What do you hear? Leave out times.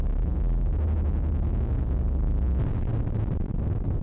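Greatly slowed-down, bass-boosted recording of a room shaking in an earthquake: a loud, distorted, continuous low rumble.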